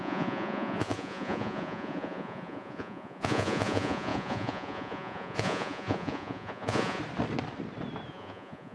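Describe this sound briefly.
Aerial fireworks display.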